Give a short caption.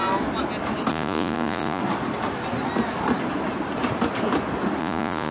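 Carriages of a 12-inch-gauge miniature railway train rolling slowly past, with a steady rumble and irregular sharp clicks of the wheels over the rail joints.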